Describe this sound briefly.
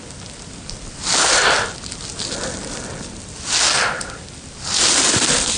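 Handling noise while winter fishing tackle is adjusted: a series of short rustling, crackling bursts.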